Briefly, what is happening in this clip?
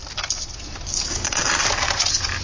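Coins clinking and jingling as they are emptied from a coin changer's coin tubes.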